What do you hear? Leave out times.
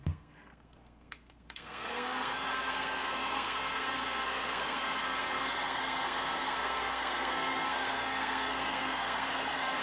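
Electric heat gun blowing hot air to shrink heat-shrink tubing over a micro USB cable end: a steady fan rush with a constant whine.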